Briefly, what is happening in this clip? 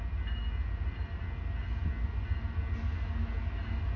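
A string of Union Pacific diesel locomotives hauling a double-stack container train approaches, their low engine rumble growing steadily louder.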